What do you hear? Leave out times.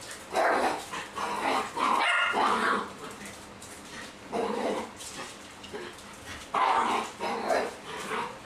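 A dog barking in short bouts.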